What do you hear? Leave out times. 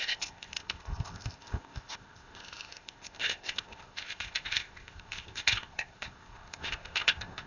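Wrench turning a nut on a bolt at a trailer's gate post, making light, irregular metallic clicks and clinks as a round-stock cable spacer is tightened in place.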